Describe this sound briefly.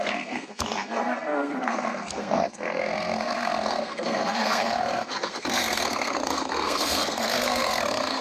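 Lion and tiger roaring as they fight, almost without pause.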